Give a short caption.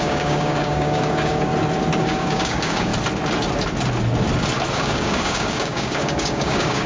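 Mk2 VW Golf rally car's engine heard from inside the cabin, pulling hard at high revs on a gravel stage.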